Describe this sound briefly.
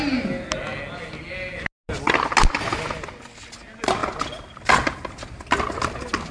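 Frontenis play.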